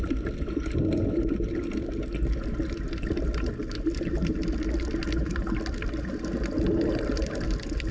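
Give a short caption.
Muffled underwater sound through a camera's waterproof housing: a steady low rumble and water hiss.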